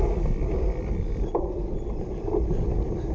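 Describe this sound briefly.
Cyclocross bike ridden hard over bumpy grass and dirt: a steady rumble of tyres on rough ground and rattling of the bike, with frequent sharp knocks over the bumps.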